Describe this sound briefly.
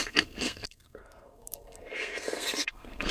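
Close-miked crunching and chewing of sweet-sauced Korean fried chicken and kimchi.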